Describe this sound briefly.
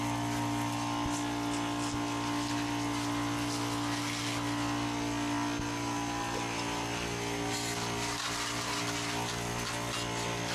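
Electric pump of a backpack sprayer converted from a hand-pump model, running with a steady hum while the lance sprays liquid in a fine hiss. A few light knocks are heard.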